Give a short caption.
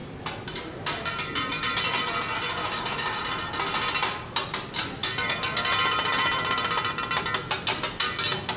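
Metal spatula and fork clacking and scraping rapidly on a steel hibachi griddle as fried rice is chopped and stirred, over a steady sizzle.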